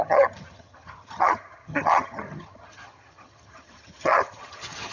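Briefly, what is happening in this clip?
Dogs barking during rough pack play.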